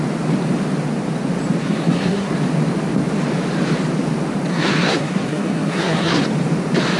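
Snow being brushed and scraped aside by hand, with three or four short swishes in the second half over a steady background hiss.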